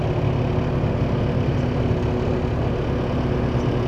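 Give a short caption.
An engine idling steadily, a constant low hum with a few held tones.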